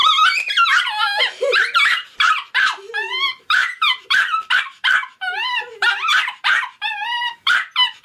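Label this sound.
dog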